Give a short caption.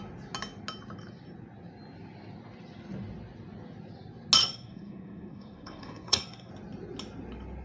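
A metal spoon clinking against a glass bowl while scooping dry spice masala.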